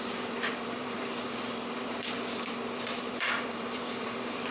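Hands stripping cattail flower spikes over a plastic bowl and setting the bare stalk cores down: a few light clicks and short rustles, the sharpest about two and three and a half seconds in.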